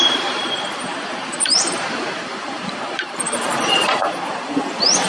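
Monkeys giving short, high squeaks that rise in pitch, three of them a couple of seconds apart, with a few sharp clicks in between.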